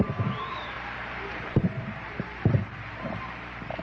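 Live concert audience applauding and cheering, with a short whistle about half a second in and a few sharp knocks.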